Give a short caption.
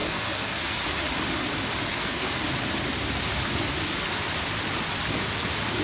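The Grand Cascade fountains and the Samson fountain's tall central jet splashing down into the pool: a steady, even rush of falling water.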